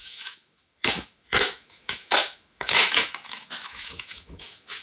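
Thin white cardboard packaging being torn and pulled apart by hand: a handful of short, sharp rips in the first three seconds, then faint rustling.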